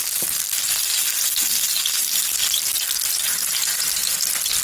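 Chicken burger patty shallow-frying in oil in a nonstick pan: a steady sizzle with many small crackles.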